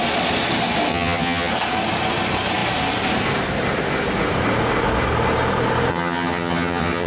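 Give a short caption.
Electric log slasher, a chainsaw-type chain and long bar driven by a motor on a wheeled cart, running and cutting across a large log.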